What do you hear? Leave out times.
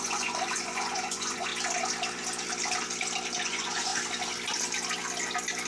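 Aquarium aeration: air bubbles rising and breaking at the water surface in a steady, fine trickle of small splashes and drips, over a steady low hum.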